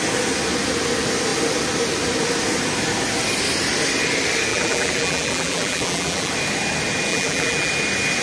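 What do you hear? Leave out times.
EVA spiral hose extrusion line running: a loud, steady rushing drone of motors and air blowers.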